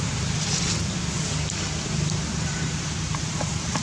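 Steady low outdoor rumble, with a few faint short high chirps.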